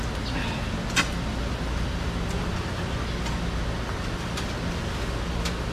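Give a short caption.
A steady low engine-like hum runs throughout. Scattered sharp clicks are heard over it.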